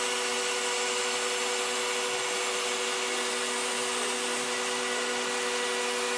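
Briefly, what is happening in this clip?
Router spindle of a homemade CNC machine running steadily while its bit mills into a wood-veneered board: a continuous high whine mixed with the hiss of wood being cut.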